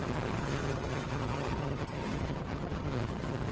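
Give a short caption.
Spec Miata's four-cylinder engine racing at high revs, heard from inside the car, with gear changes stepping the pitch.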